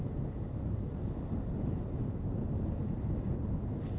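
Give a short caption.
Motor scooter ridden hard at speed, wind rushing over the camera microphone and covering most of the engine note.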